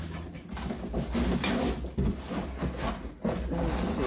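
Flaps of a corrugated cardboard box being pulled open by hand, the cardboard scraping and rubbing, with louder scrapes about two seconds in and again near the end.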